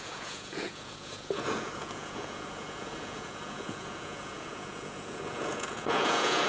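Firecracker fuse hissing and sputtering, then a loud rushing fizz for about a second and a half that cuts off suddenly: the firecracker fizzles out ('verpufft') instead of going off with a bang.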